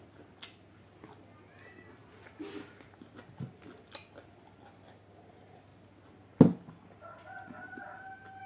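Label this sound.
rooster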